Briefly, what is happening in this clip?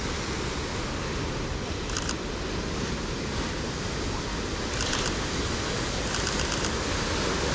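Heavy surf from a large swell, breaking on rocks as a steady rushing noise, mixed with wind buffeting the microphone.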